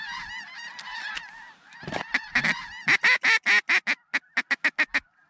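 Snow goose chatter, many overlapping high calls, fading out about two seconds in. Then a mallard duck call blown close by in a quick run of loud quacks, about four a second, the later ones shorter and tapering off.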